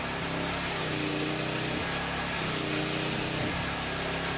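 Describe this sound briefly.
A small engine running steadily.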